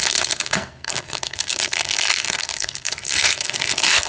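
Metallic foil wrapper of a Panini Rookies & Stars football card pack crinkling and tearing as it is ripped open by hand, with louder crackles about two seconds in and near the end.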